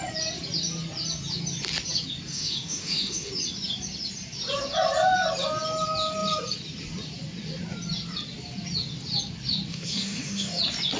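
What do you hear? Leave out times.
Small birds chirping rapidly and continuously.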